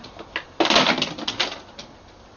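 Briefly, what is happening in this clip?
A dog chewing and crushing an empty plastic PET bottle: irregular bouts of crackling and crunching plastic, with short pauses between them.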